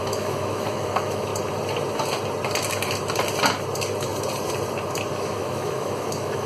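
Pans cooking on an induction hob: a steady hiss of spaghetti boiling in water, with scattered crackles and pops from chopped tomato frying in oil. A plastic-wrapped cheese pack crinkles as it is handled, with a slightly louder burst about three and a half seconds in.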